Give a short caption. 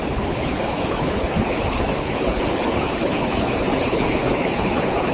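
Wind blowing on the microphone over a steady rush of surf.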